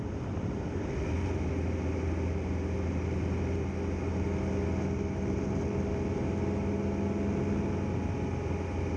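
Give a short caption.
Triumph Tiger Explorer XRx motorcycle's inline-three engine running under way, its pitch climbing in steps as it pulls through the gears.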